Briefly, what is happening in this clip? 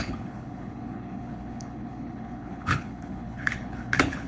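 Kitchen knife scoring slits through scaled American shad on a wooden cutting board: scattered short, sharp clicks and scrapes as the blade cuts through the scaled skin and meets the board.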